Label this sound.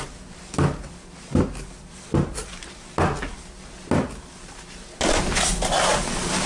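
mop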